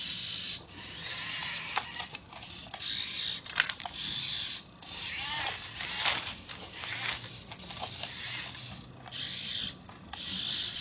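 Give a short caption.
Electric drive motors and plastic gearing of a Siku Control radio-controlled model tractor with front loader, whirring in repeated start-stop runs as it drives and raises and lowers its loader bucket, with occasional clicks.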